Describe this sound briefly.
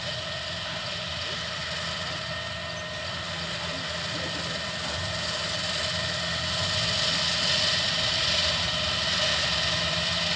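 Kubota rice combine harvester running as it harvests, a steady engine and machinery drone with a hiss over it, growing louder as the machine comes closer.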